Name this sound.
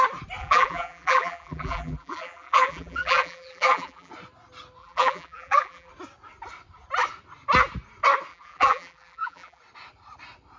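dog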